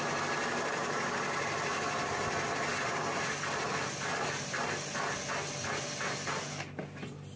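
Cordless drill-driver motor running under load as it drives a screw through corrugated plastic roofing sheet. It runs steadily for about four seconds, then in a series of short pulses, and stops about six and a half seconds in.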